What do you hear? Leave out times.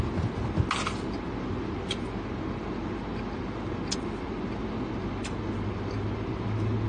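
Steady low hum of a car idling, heard from inside the cabin.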